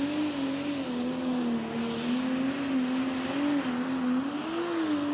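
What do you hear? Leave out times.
Pro Stock pulling tractor's turbocharged diesel engine at full throttle under load, dragging the sled, its revs wavering up and down.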